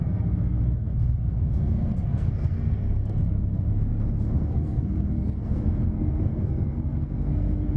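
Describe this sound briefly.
Inside a 1999 Isuzu Cubic KC-LV380N diesel city bus under way: a steady low engine rumble with road noise and small knocks and rattles.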